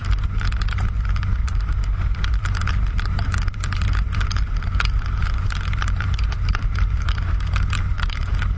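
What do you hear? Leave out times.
Motorcycle engine running steadily at cruising speed, with wind rushing over the camera's microphone.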